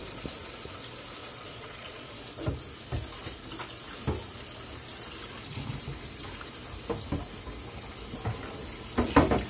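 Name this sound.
kitchen tap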